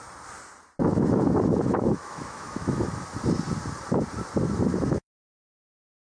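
Wind buffeting the camera microphone in gusts: after a faint hiss fades out, loud rumbling starts abruptly about a second in, eases into uneven gusts, and cuts off suddenly about five seconds in, leaving silence.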